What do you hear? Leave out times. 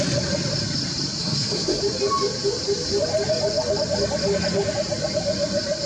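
Outdoor ambience: two callers give long trains of rapid pulsed calls at slightly different pitches, overlapping and taking turns, over a steady high insect-like drone.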